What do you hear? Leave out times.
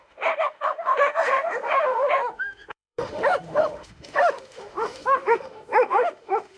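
Many dogs barking and yipping at once in a rapid, overlapping run of barks.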